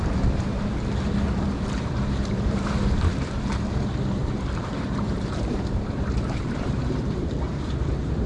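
A boat's engine running with a steady low hum, under wind buffeting the microphone and the wash of water.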